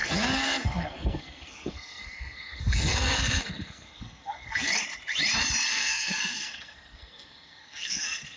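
Electric motor and geared drivetrain of a Traxxas TRX-4 RC truck on Traxx snow tracks, whining in about four bursts of throttle. In each burst the pitch rises and then falls, and the third burst is held the longest.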